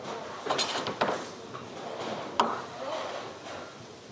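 Candlepin bowling alley ambience: sharp wooden knocks and clatter of balls and pins, a cluster of them about a second in and another a little later, over background chatter.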